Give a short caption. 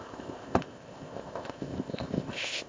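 Water splashing and rushing along the plastic hull of a moving Hobie kayak, with a few sharp knocks.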